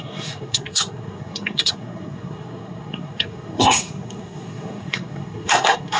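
Scattered clicks and light knocks of a phone and its USB charging cable being handled and the plug pushed into the phone, with a louder thump about three and a half seconds in and two more clicks near the end, over a steady low hum in a car cabin.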